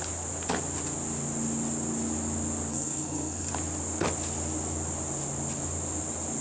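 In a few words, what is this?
footstep landing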